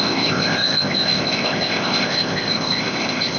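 Miniature railway train running past on its track, its wheels giving a steady high squeal that flickers rhythmically over a rumbling clatter, with a few sharp clicks.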